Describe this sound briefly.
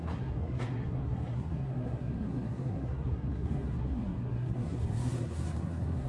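Steady low rumble of an underground parking garage.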